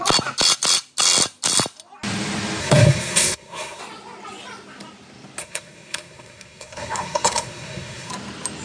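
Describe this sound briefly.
Clicks and knocks of small metal parts being handled and set down on a metal workbench.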